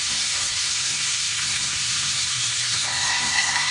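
Steady background hiss. A faint held tone joins it about three seconds in, sinking slightly in pitch.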